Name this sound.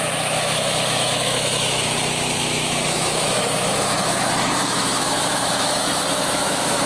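lawn mower engine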